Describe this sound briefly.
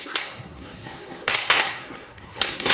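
Bottle rockets and fireworks going off in a burning, gasoline-soaked Christmas tree: a rapid, irregular string of sharp cracks and bangs.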